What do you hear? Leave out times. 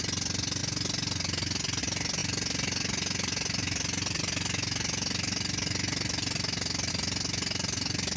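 Engine of a motorized outrigger boat (bangka) running steadily under way, with a steady high hiss of water rushing past the hull.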